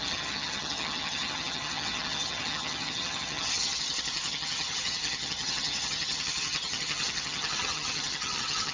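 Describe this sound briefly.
Stationary single-cylinder diesel engine running steadily, driving a homemade table circular saw as it rips a dry waru log lengthwise. The blade cutting the wood adds a dense hiss over the engine, which strengthens and eases as the log is pushed through.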